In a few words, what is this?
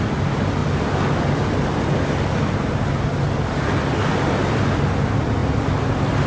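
waves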